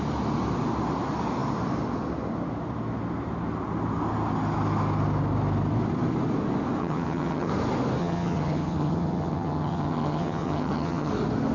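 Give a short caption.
Road traffic on a hill road: vehicle engines running steadily, with a Hino 500 truck's diesel engine and passing cars and motorcycles.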